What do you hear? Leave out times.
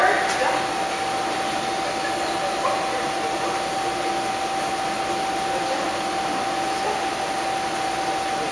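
A steady high-pitched hum runs throughout, with about four short vocal calls scattered among it.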